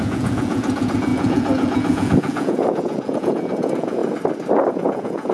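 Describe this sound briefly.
An engine running.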